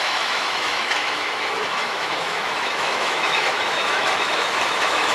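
Set of heritage CPH railmotors running past close by: a steady running noise of the cars and their wheels on the track, growing slightly louder near the end as the cars go by.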